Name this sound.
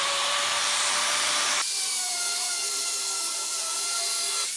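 multi-tool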